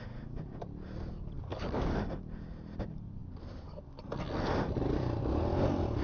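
Dirt bike engine running at low revs, then revving up and pulling away about four seconds in.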